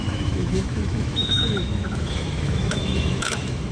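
A car's screw-on fuel cap is turned back onto the filler neck and the fuel flap is pushed shut, giving a few short plastic clicks. Underneath runs a steady low rumble of engines with voices in the background.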